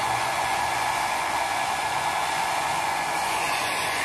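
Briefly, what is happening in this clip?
HuanKwun handheld hair dryer running steadily, blowing hot air onto a vinyl decal to soften its adhesive for peeling, with a steady whine over the rush of air. The sound shifts briefly a few times as the dryer is moved.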